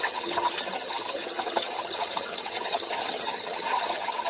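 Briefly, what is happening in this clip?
Squash-and-egg fritter batter frying in hot oil in a wok, with scattered crackles and pops.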